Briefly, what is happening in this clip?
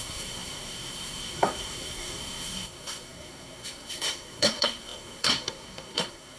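Machined aluminum vacuum pod being set down and shifted into place on an aluminum vacuum plate: a handful of sharp metal clinks and knocks.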